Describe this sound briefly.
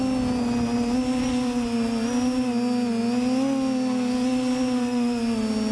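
TBS Discovery quadcopter's electric motors and propellers buzzing, heard from the camera on board.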